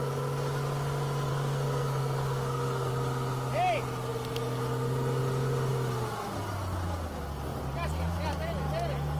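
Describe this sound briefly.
1964 Unimog's turbo-diesel engine working hard under load on a steep climb.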